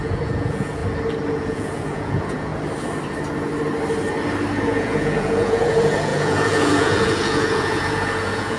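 A city bus drives past close by, its engine and tyre noise swelling about five seconds in and then fading, over a steady hum of traffic.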